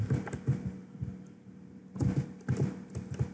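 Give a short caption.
Computer keyboard typing: short clusters of keystrokes with pauses between them, as a file name is typed.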